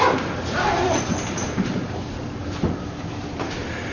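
Indistinct background voices in a small room, strongest in the first second or so, over a low steady hum, with a few light knocks.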